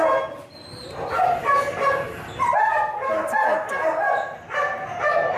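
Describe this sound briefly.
Several dogs barking and yipping in a kennel block, their barks overlapping one another with hardly a break.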